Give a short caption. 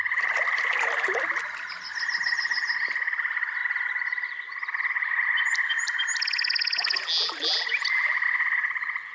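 A chorus of croaking animal calls in two steady pitches, pulsing continuously.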